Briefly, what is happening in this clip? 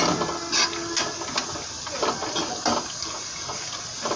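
Slotted metal spatula scraping and clinking against a steel kadhai as vegetables are stirred, over a steady sizzle.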